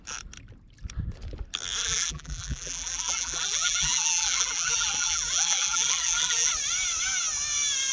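Fishing reel's drag screaming as a big fish strikes the live bait and runs off line. A wavering, high whine with a steady hiss begins about one and a half seconds in, after a few knocks and splashes.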